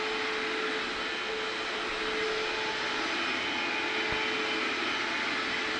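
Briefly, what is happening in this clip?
Hair dryer blowing with a vacuum cleaner running faintly underneath: an even rush of air over a steady motor hum, unchanging throughout.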